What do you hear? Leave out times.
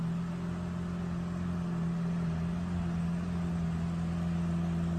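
Lamborghini Aventador's 6.5-litre V12 idling steadily through its aftermarket exhaust.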